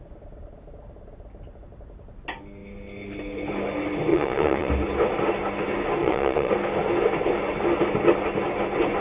Washing Machine Washing cycle (contact mic)
Washing machine doing a washing cycle, recorded with a contact microphone.
mono, contact mic (JrF)